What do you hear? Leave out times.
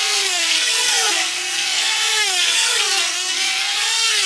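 Several control-line team-race model aircraft with small 2.5 cc diesel engines buzzing at full speed.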